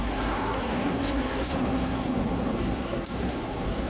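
Steady low background hum with a few short, light clicks scattered through, the sharpest a little after three seconds in.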